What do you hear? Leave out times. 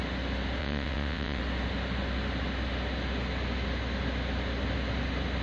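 Engine of a heavy construction vehicle running steadily, heard from inside its cab, with a strong low drone.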